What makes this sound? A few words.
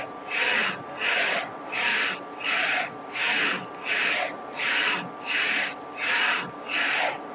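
printer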